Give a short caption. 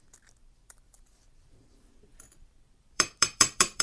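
A small pick scraping and ticking faintly in the plug of a euro profile cylinder.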